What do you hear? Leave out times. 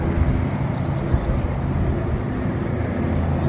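Steady low rumble of distant road traffic and engines.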